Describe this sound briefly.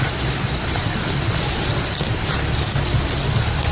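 Insects chirping steadily in a high, pulsing trill.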